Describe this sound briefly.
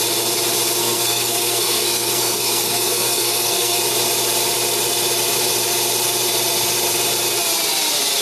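Grizzly G0602 bench lathe under CNC control, its spindle running at a steady speed while the tool cuts the spinning part.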